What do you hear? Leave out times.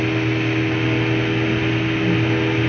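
Steady electrical hum with a background hiss, the room tone of a computer's recording.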